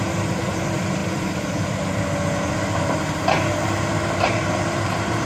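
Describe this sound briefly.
Diesel engine of a Komatsu hydraulic excavator running steadily as it digs and loads earth into a dump truck. Sharp knocks come a few times.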